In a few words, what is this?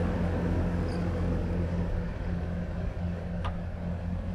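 diesel engine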